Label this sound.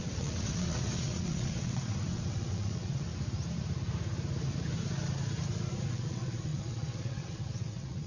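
vehicle engine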